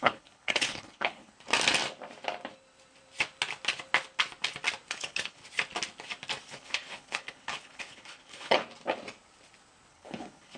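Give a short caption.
Tarot cards being shuffled by hand.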